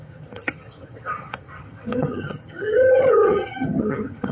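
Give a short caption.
A dog howling.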